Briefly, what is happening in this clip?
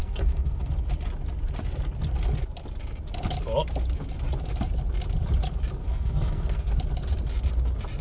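Inside a 1990 Lada Samara (VAZ-2108) rolling slowly downhill over a broken, rocky gravel track: a steady low rumble from the car and tyres, with frequent knocks and rattles as the suspension and body go over loose rocks.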